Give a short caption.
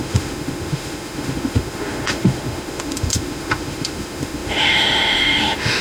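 A few sharp clicks and snaps while mushrooms are torn apart by hand.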